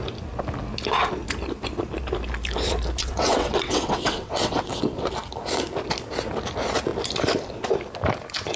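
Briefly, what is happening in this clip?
A person biting and chewing braised meat close to a clip-on microphone: a continuous, fairly quiet run of short clicks and smacks of mouth and food.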